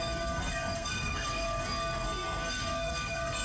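Cab sound of the Rio Grande K-36 narrow-gauge 2-8-2 steam locomotive #484 moving slowly: a steady low rumble and running noise, with several steady high-pitched tones held throughout.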